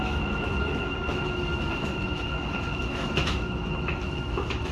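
Dubai Metro train running, heard from inside the carriage: a low rumble from the wheels under a steady high whine, with a few sharp clicks and knocks from about three seconds in.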